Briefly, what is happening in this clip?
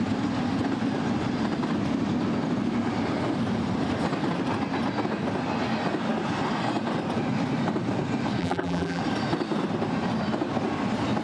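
Double-stack intermodal well cars rolling past at trackside: a steady rumble of steel wheels on rail, with scattered clicks.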